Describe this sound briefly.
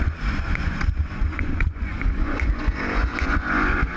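Motocross bike engine heard on board at race pace, revving up and dropping again and again as the rider works through the gears, with a steady wind rumble on the microphone.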